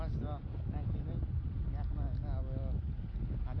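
Wind buffeting the microphone on a moving motorcycle, a steady low rumble, with a man talking over it.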